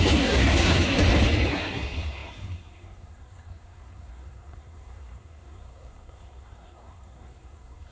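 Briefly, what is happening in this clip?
Diesel locomotive approaching and passing.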